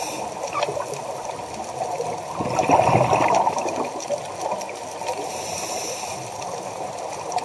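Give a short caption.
Scuba diver breathing through a regulator underwater.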